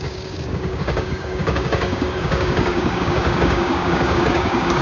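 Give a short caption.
WEST EXPRESS Ginga, a converted JR West 117-series electric train, passing at speed: a steady motor hum and the clickety-clack of its wheels over the rail joints, growing louder as the train draws near.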